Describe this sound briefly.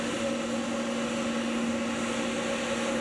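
Airbus A321neo's Pratt & Whitney geared turbofan engines at taxi power.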